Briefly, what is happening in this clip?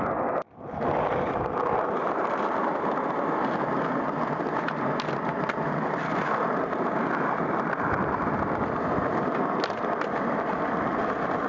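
Skateboard wheels rolling on smooth concrete: a steady, loud rumble with a few faint clicks from the board.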